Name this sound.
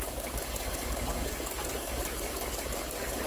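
car engine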